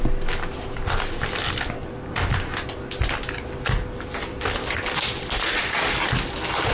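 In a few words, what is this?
foil wrapper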